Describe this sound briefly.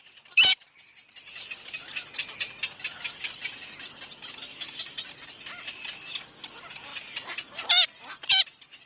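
Black-crowned night heron calling at the nest.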